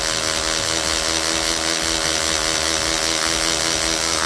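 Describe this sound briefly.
Tool n Tool GTC-HD18V cordless hammer drill boring steadily into a concrete paving block in first gear, its motor straining under load.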